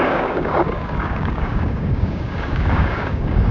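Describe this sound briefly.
Wind buffeting the microphone.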